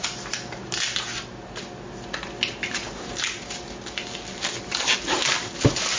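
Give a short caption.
Hands handling a cardboard iPad mini box on a desk: scattered small knocks and scrapes.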